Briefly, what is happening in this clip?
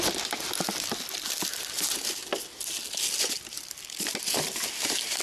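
Plastic bottles and a thin plastic bag crinkling and crackling as they are handled, with footsteps crunching on dry reeds and grass.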